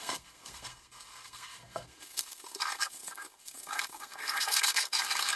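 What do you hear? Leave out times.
Hand-cranked cast meat grinder being worked, giving a dry rasping, scraping noise in long runs with short breaks.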